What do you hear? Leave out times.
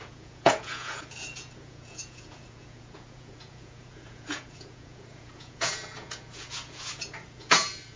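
Irregular clicks, clacks and knocks of a quick-grip bar clamp and a board being handled and clamped on a workbench, with a low steady hum underneath.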